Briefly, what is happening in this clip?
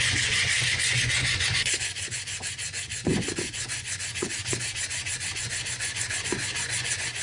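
Sandpaper on a hand block scraping back and forth along a rusty steel knife blade held in a vise, in fast strokes: the blade being hand-sanded free of rust.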